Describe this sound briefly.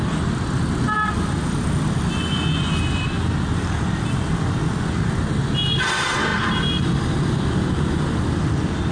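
Steady low rumble of distant road traffic.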